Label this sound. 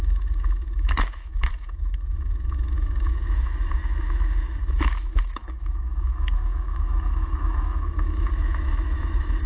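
bicycle ride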